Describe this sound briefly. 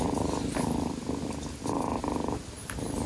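Kitten purring faintly while being stroked, a low pulsing rumble.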